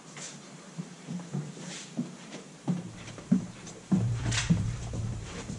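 A few scattered knocks and shuffles in a quiet room, then, about three and a half seconds in, a louder low rumble of footsteps and clothing as a person walks close past the microphone, lasting about two seconds.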